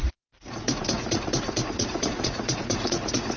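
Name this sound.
cat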